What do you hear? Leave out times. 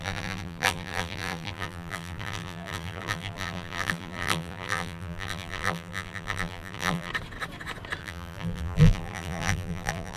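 Hand chisel paring wood: quick, irregular scraping and slicing strokes as the blade is pushed across the grain and lifts curled shavings.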